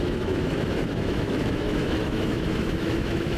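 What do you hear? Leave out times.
Race car engine under hard acceleration, heard onboard; the engine note climbs slowly and steps down a few times, as at upshifts.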